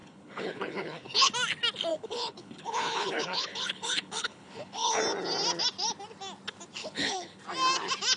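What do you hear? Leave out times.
A toddler laughing, giggles coming in repeated short bursts throughout.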